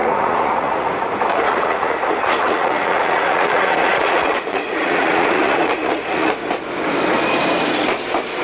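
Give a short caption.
Electric train running on jointed rail: a steady rumble with irregular sharp clicks as the wheels cross the rail joints.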